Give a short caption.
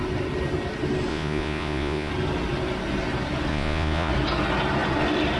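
A metal spatula stirs a large batch of bamboo shoot and fish-ball stir-fry in a big wok over a steady hiss.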